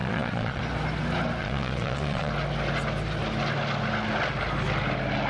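Douglas DC-6 flying past, its four Pratt & Whitney R-2800 radial piston engines and propellers giving a steady, even drone.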